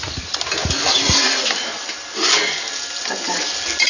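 A gyuzleme flatbread being turned over in a pan on a wood-burning stove: light knocks and scrapes of the pan and utensil, with a louder scrape about halfway through, over a faint sizzle of the frying dough.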